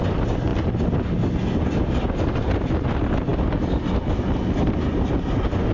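Wind buffeting the microphone over the steady rumble of a speedboat running on the water.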